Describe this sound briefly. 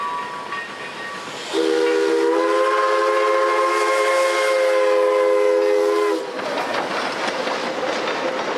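Magma Arizona No. 7, a 2-8-2 Mikado steam locomotive, sounding its multi-tone steam whistle.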